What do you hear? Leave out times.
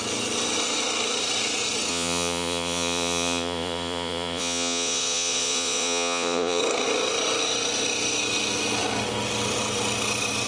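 A narrow turning tool cutting into a spinning blank of green arbutus on a wood lathe: a steady scraping hiss of the cut over the lathe's hum. The cutting noise drops away briefly several times.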